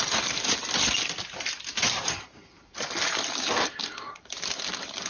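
Clear plastic bags crinkling and rustling as bagged sprues of plastic model kit parts are lifted and handled, with light clicks of the parts knocking together; a brief pause about halfway through.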